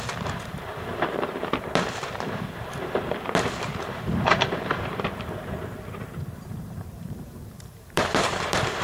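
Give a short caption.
Aerial firework shells bursting.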